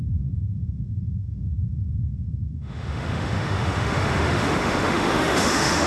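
A low rumble, joined about three seconds in by a rushing noise that swells across the range and stays loud.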